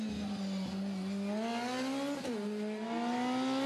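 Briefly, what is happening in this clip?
BMW formula race car's engine revving hard as it laps.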